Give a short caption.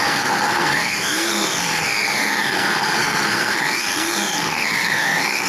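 7-inch abrasive cut-off saw with a 5-amp motor whining as its wheel grinds through a metal pipe fitting.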